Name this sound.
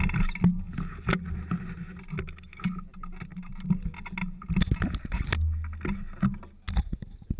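wind noise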